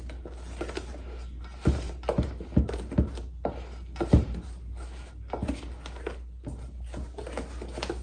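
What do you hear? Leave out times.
Scattered light knocks, clicks and rustling of food preparation as ingredients and kitchen utensils are handled.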